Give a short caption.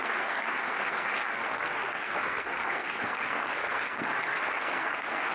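Audience applauding, a steady, unbroken clapping throughout.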